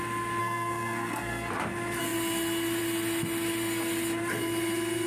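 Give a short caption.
Steady drone of machinery running at a constant pitch.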